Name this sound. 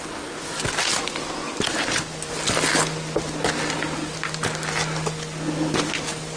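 footsteps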